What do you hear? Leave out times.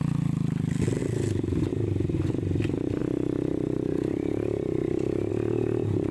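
Rusi KR Mini 110 cc pitbike's single-cylinder four-stroke engine running under load over rough trail.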